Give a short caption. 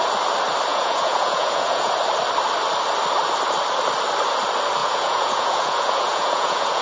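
Steady rushing noise, like running water, presented as a mother's womb sound for calming babies. It holds even throughout, with no heartbeat pulse or other rhythm.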